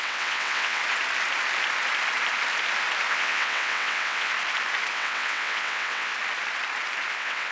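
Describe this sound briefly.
Large audience applauding.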